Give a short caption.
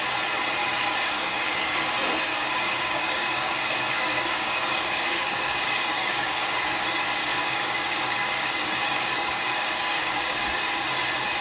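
Water running from a sink tap into plastic water jugs, filling them.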